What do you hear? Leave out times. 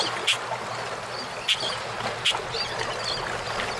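Birds calling in short, repeated cries over the steady wash of harbour water.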